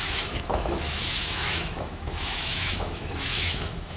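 Blackboard duster rubbing chalk off a chalkboard in repeated brushing strokes, about one a second.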